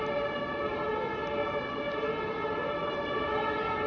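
A loud, steady drone of several tones held together, with no rise or fall in pitch.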